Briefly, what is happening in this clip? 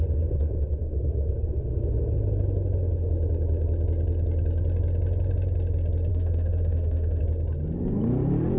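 2013 Camaro ZL1's supercharged 6.2-litre V8 with Kooks long-tube headers, catless mid-pipes and stock NPP exhaust, heard first at the exhaust tips as a steady low drone while the car rolls along.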